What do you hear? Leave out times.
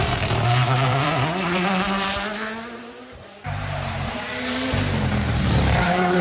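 Toyota GR Yaris Rally1 rally car's turbocharged 1.6-litre four-cylinder engine driven flat out, going past several times: the revs climb through quick upshifts, drop sharply on the brakes, and swell to a loud peak as the car goes by. Anti-lag crackle comes on and off the throttle.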